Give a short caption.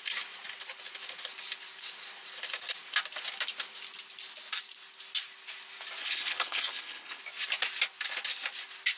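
Irregular clicks, taps and clatter of chainsaw housing parts and small screws being handled and set down on a workbench while the saw's covers are taken off and changed.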